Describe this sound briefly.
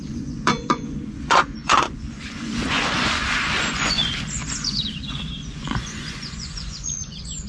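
Birds chirping throughout.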